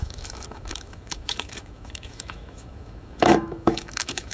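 Gift wrapping and a plastic bag being handled and unwrapped: scattered crinkles and crackles, with one louder, brief sound about three and a half seconds in.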